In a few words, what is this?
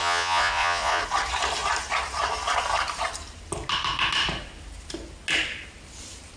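cloth wiping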